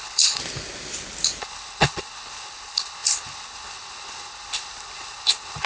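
Knife blade scraping and cutting through a molded block of kinetic sand: faint, scattered crisp crunches and crackles as the sand breaks away, with one fuller crunch about five and a half seconds in.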